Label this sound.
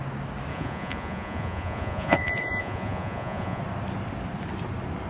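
car door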